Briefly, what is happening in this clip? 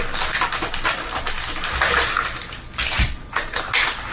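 Foil-wrapped trading card packs and their cardboard hobby box being handled: irregular crinkling and rustling with short clicks and taps as the packs are pulled out and stacked.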